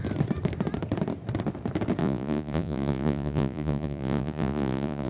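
Fireworks display at full barrage: a dense, continuous run of bangs and crackles from many shells bursting together.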